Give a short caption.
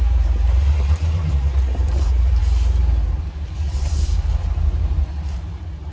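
Jeep engine running under load through soft sand, heard from inside the vehicle as a deep rumble.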